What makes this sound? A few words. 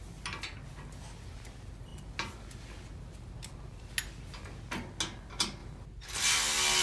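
cordless ratchet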